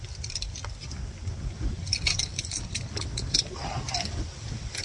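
A bunch of keys jangling and clicking as they are tried in a lock, with a burst of sharp metallic clicks from about two seconds in and one louder click near the end. Wind rumbles on the microphone underneath.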